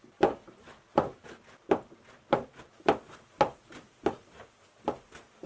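Wooden hammers of a water-powered fulling mill pounding wet woollen cloth in a wooden trough, with a heavy wooden knock about every two-thirds of a second. This is fulling, beating the wool to felt and thicken it.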